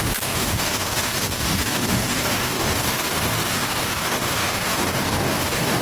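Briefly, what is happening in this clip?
Thunder rumbling over steady rain.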